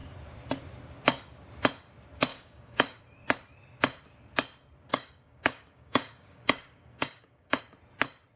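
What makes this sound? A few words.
hammer on anvil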